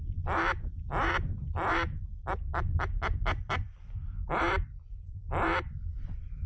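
Mallard duck call (reed call) blown to lure mallards: four long quacks, a quick run of about eight short quacks, then two more long quacks, over a steady low rumble.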